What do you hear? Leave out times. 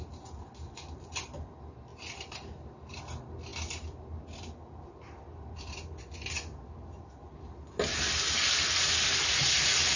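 A small blade scraping the skin off a lotus root in short, irregular strokes.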